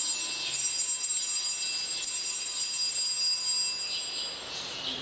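Altar bells rung at the elevation of the chalice during the consecration. Their many high ringing tones hang on and are struck afresh several times, every second or two.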